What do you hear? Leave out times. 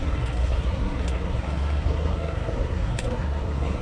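UTB Universal 445 DT 4x4 tractor's diesel engine running, heard from inside the cab.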